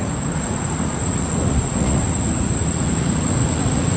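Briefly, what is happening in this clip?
Steady high-pitched insect drone over a low outdoor rumble.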